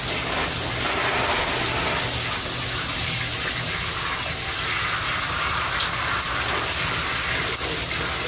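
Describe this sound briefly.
Shower spray running steadily over a person's head as a hair treatment is rinsed out of the hair, with scattered small splashes.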